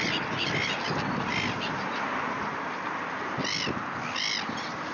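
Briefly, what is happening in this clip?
Black-headed gulls calling with harsh cries.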